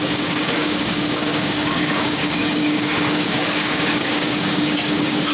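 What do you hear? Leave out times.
Tied filet steaks sizzling on a charcoal grill, with light clicks of metal tongs as the steaks are turned.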